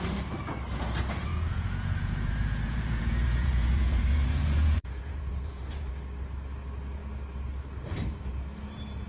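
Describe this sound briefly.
Diesel automated side-loader garbage truck working.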